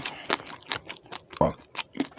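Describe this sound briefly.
Close-miked eating sounds: wet chewing and lip smacking of chicken curry and rice eaten by hand, with many short sharp clicks at an irregular pace, and fingers squishing curry into the rice on the plate.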